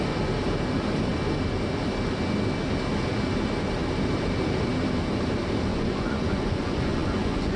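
Steady loud rumble of jet engines and airflow heard inside a Boeing 757-300 flight deck, with a faint thin steady high tone above it.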